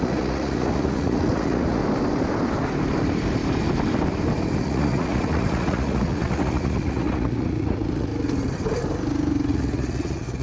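Quad bike (ATV) engine running steadily at cruising speed, heard from the quad itself, under a dense rush of riding wind on the microphone.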